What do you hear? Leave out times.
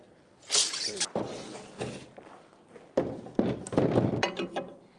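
Power tools working pressure-treated lumber: a power saw cutting and a drill running, in a series of separate bursts that start and stop abruptly, with short quiet gaps between them.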